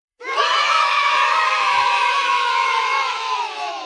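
A group of children cheering together in one long, slightly falling shout that starts suddenly about half a second in and fades away at the end.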